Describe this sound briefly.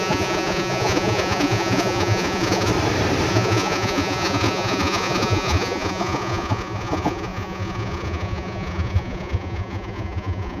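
Berlin U-Bahn small-profile train on the U2 passing by: wheels rumbling on the rails with a faint high whine.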